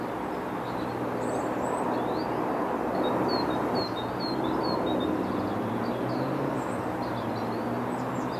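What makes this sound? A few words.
bird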